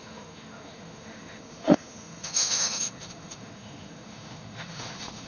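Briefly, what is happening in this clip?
Crickets chirping steadily in the background.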